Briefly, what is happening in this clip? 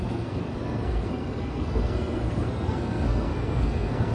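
JR West 207 series electric train departing and accelerating past, its low running rumble building up with a faint rising motor whine and wheels clattering over rail joints and points.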